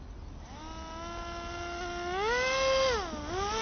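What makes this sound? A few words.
model airplane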